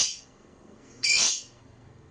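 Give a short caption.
A lovebird's long, rapid, high-pitched chattering trill.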